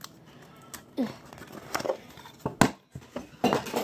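Hands handling a plastic toy container on a table: a few light handling noises, a sharp knock a little after two and a half seconds in, then a short stretch of rustling and scraping.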